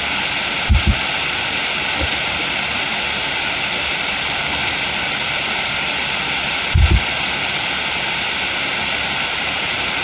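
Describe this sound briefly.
Steady background hiss of a microphone with no one speaking, broken by a few soft low thumps.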